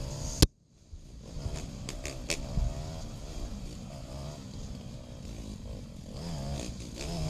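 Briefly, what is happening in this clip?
Yamaha TT-R dirt bike's single-cylinder four-stroke engine running on the trail, its pitch rising and falling with the throttle.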